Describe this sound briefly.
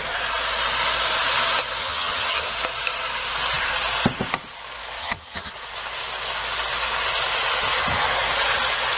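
Metal spoon stirring, scraping and clinking against a stainless steel pot of peanuts, shallots and star anise in hot oil.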